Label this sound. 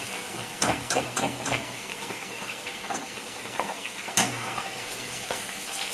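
deep frying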